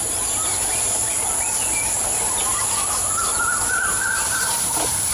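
Outdoor evening ambience: steady high-pitched insect trilling, crickets or cicadas, with scattered faint bird chirps and a faint drawn-out tone midway through.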